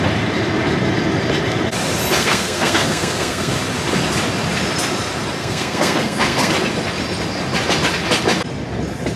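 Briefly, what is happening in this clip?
Passenger train running on the rails, heard from inside the carriage: steady running noise with scattered clacks of the wheels over rail joints.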